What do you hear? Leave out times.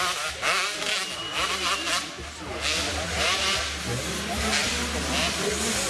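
Enduro motorcycles revving hard as they pass one after another on a dirt forest track, the engine pitch rising and falling repeatedly, with spectators' voices mixed in.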